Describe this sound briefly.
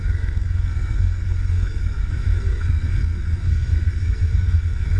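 Loud rushing airflow and low rumble inside the cockpit of a single-engine light aircraft gliding with its engine dead, a failure put down to a suspected vapour lock in the fuel lines, through the forced landing on a sandy river bank.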